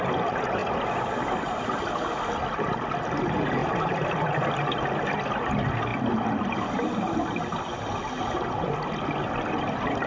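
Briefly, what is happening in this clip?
Open-circuit scuba regulator breathing underwater.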